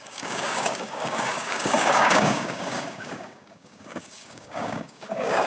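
Corrugated sheet-metal roofing panels scraping over a stack of cedar boards as they are dragged off, loudest about two seconds in, with a few shorter scrapes near the end.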